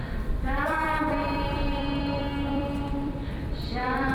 Nonviolence, Occupation traffic arteries, Protest against nuclear power, The police are ready to expel the people assembled and Students, Thousands of police surrounded the people, Students sang songs, Waiting for a moment before being expelled
Sony PCM D50+ Soundman OKM II
Section, Zhōngxiào West Rd, 41號米迪卡數位有限公司